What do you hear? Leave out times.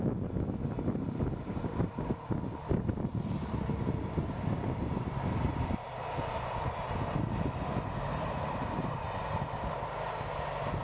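A long freight train of covered wagons rolling past with a steady rumble and a dense, irregular clatter of wheels over the rails.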